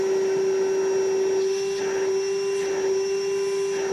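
Milwaukee M18 cordless toolbox wet/dry vacuum running flat out, a steady motor tone over the rush of air, pretty darn loud.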